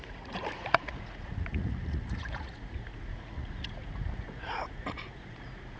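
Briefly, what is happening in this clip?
Water sloshing against a dock with wind rumbling on the microphone, broken by a few sharp knocks and splashes.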